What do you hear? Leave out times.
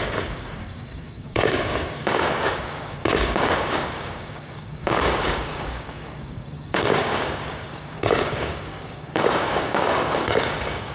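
16-shot firework cake firing crossette shots.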